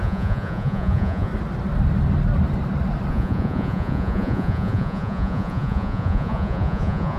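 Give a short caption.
Steady low rumble of a running engine, with faint distant voices over it.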